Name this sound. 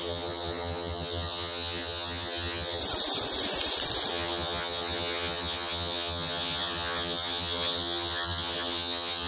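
sizzling meat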